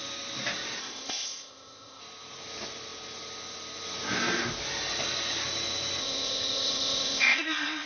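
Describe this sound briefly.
Hurco 5-axis CNC machining center milling metal bar stock held in a three-jaw chuck, with coolant hissing.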